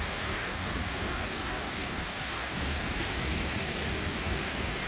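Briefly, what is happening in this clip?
Steady rushing of large pump-fed artificial waterfalls, water pouring down rock faces into a pool.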